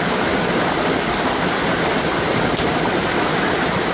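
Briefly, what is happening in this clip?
Steady rushing outdoor noise, like running water or wind, with a few faint sharp crackles.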